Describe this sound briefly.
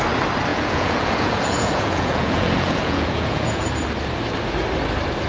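City street traffic noise: cars driving past on a wet road, a steady hiss with a low rumble underneath.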